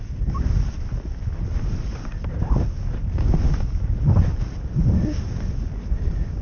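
Wind rumbling on an action camera's microphone during a fast ski descent, with skis hissing through fresh snow and a few brief swishes as they turn.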